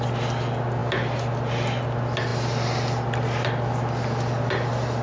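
Spot-welded sheet-metal test strip being bent back and forth in a bench vise with locking pliers to break the weld, giving four sharp metallic clicks roughly a second apart over a steady low hum.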